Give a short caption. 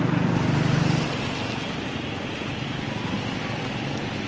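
Steady outdoor background noise, like wind or distant traffic.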